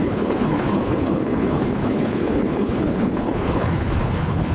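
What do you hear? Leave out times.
Racing kart's two-stroke engine heard onboard at racing speed, its pitch climbing down the straights and falling as the driver lifts for corners.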